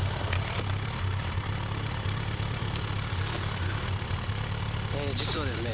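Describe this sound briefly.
Honda CB1000R's inline-four engine starting.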